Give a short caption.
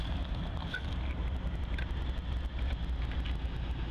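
Norfolk Southern diesel freight locomotives passing close by, their engines a deep steady rumble.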